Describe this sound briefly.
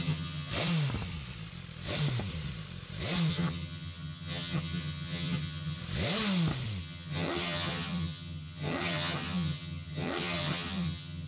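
BMW S1000XR's inline-four engine through its stock exhaust, idling steadily just after starting.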